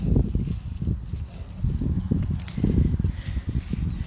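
Uneven low rumble of handling and wind noise on a handheld phone microphone, with a few faint rustles and snaps as a hand reaches in among strawberry plants.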